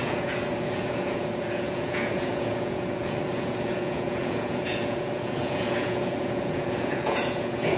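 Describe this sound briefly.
Coin-operated laundry machines running: a steady motor hum with two constant tones over a low rumble, with a few faint clicks and knocks.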